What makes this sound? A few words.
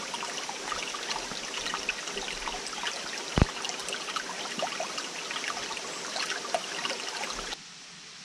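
stream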